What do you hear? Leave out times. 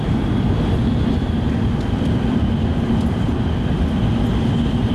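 E5 series Shinkansen running at speed, heard from inside the passenger car: a steady, loud rumble with a constant low hum and a faint high whine over it.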